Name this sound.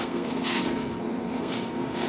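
paintbrush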